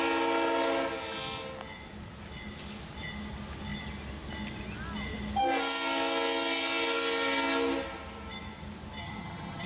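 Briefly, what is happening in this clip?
Norfolk Southern GE Dash 8-40CW locomotive's Nathan Airchime RS-3L three-chime horn sounding long, long, short, long, the grade-crossing signal.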